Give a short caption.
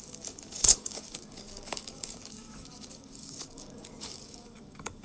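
Clear plastic shrink-wrap being peeled and torn off a small cardboard box: scattered crinkles, rustles and light taps.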